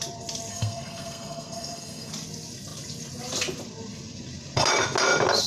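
About four and a half seconds in, a burst of clattering at the kitchen sink: water splashing, and a wooden cutting board and knife knocking against the counter and dishes.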